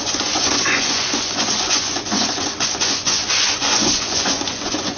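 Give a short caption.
Gloved hand rubbing leather cream into a leather case: continuous scuffing and rustling, with many small clicks and squeaks of the glove against the leather.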